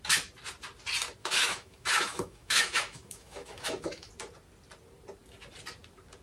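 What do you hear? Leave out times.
A deck of tarot cards being shuffled and handled by hand.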